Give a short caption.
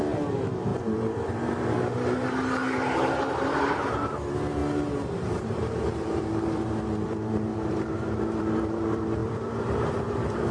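Honda S2000's four-cylinder VTEC engine with a JS Racing aftermarket exhaust, heard from inside the cabin while driven hard on track.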